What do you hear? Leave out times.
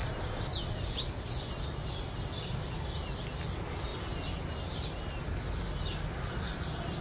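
Natural ambience: a steady high-pitched insect drone, with scattered short bird chirps over it that come thickest in a few clusters, and a constant low background rumble.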